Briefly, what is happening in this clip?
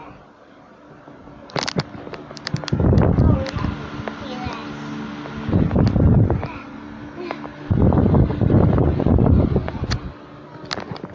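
Muffled children's voices close to the microphone.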